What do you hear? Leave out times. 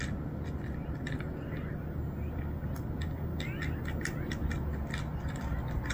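Cats chewing and crunching food close up, a quick irregular scatter of small clicks and crackles over a low steady rumble.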